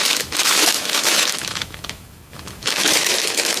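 Clear plastic polybag around a packaged sweatshirt crinkling as it is handled, in two bouts with a pause of about a second between them.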